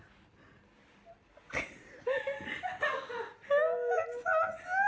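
Women laughing in high voices, giggling and shrieking with laughter, starting about two seconds in just after a sharp click.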